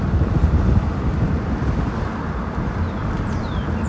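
Car driving slowly along a street, a steady low rumble of engine and road noise with wind buffeting the microphone. Two faint high falling chirps near the end.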